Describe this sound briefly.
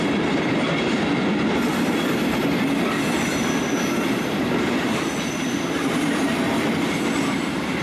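Electric-hauled freight train of covered goods wagons passing close by: a rumble of wheels on rails with clickety-clack.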